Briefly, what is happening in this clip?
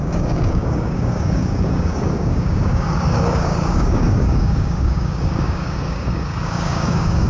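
Steady wind rumble buffeting the microphone of a camera riding on a moving scooter, with engine and road noise underneath.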